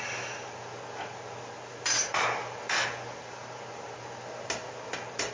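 Ceramic plates and a metal spatula clanking on a kitchen counter: three sharp clanks with a short ring about two seconds in, then a few lighter clicks near the end.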